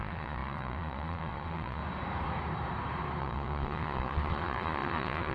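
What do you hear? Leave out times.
Boeing 747-400F's four turbofan engines running at taxi power: a steady jet rumble and hiss that grows slowly louder as the freighter taxis.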